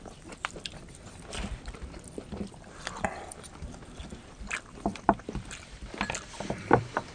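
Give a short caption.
Close-miked eating of horhog: meat being torn from the bones and chewed, with scattered sharp clicks and knocks of bones, a knife and fingers on a wooden board.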